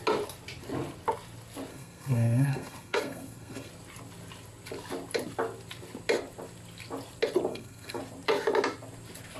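A cooking utensil stirring pechay and shrimp in broth in a pan, with irregular sharp clinks and knocks of metal against the pan.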